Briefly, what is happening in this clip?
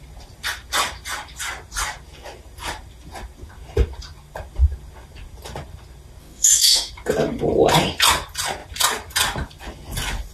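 Light clicks and taps in small clusters as a dog steps and pivots on a small raised training perch on carpet, with three louder sharp clicks among them.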